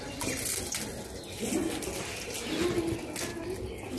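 A bird cooing a few times in low calls, with short hissing bursts about half a second in and again around three and a half seconds.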